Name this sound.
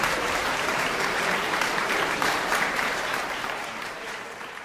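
applause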